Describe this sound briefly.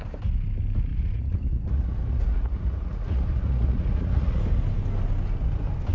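Chevrolet Colorado ZR2 pickup crawling an off-road dirt and rock trail: a steady low engine rumble, with a few sharp knocks from the tyres and chassis over the rocks.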